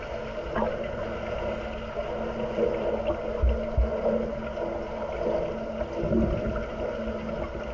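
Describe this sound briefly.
Underwater sound of an underwater rugby game picked up by a submerged camera: a steady hum with bubbling and many irregular dull knocks and bumps from players and scuba divers moving through the water.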